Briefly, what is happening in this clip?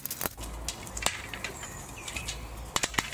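Long wooden giant Mikado sticks clicking and knocking against one another as they are handled, an irregular string of sharp clicks.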